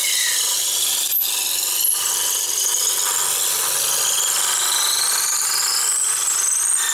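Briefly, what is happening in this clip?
Square wood blank spinning at about 3,000 RPM on a Powermatic lathe while it is fed through a 3/8-inch Veritas dowel maker: a steady, loud, high shaving noise with whining tones that slowly rise as the blade cuts it round into a dowel.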